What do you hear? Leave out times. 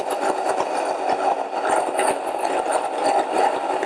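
Komo Fidibus Classic electric stone grain mill running steadily, its corundum-ceramic stones grinding grain into flour. The motor noise carries a dense, continuous crackle from the grinding.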